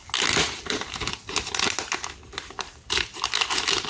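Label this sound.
plastic bag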